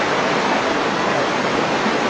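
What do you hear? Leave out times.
Fast-flowing floodwater rushing steadily, a loud even sound of water.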